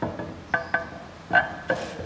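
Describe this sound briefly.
Heavy cast-iron lathe cross-slide being set down and slid onto the carriage saddle's ways: a run of metal-on-metal clanks with brief ringing.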